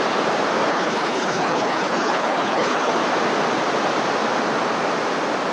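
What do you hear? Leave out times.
Pacific surf breaking on rocks far below the cliffs, heard as a steady, even wash of ocean noise with little rise and fall.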